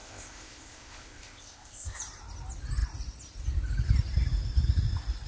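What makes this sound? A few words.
birds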